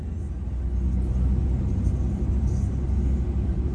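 Steady low rumble of engine and road noise heard from inside a moving road vehicle's cabin as it drives along.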